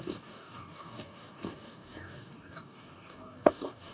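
Rolling pin rolling dough flat on a flour-dusted wooden board: soft rubbing with a few light knocks, and a sharper knock near the end.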